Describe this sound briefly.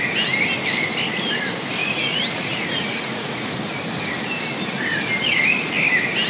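Nature ambience: a cricket chirping in a steady pulse, with clusters of small-bird chirps and twitters over a soft hiss.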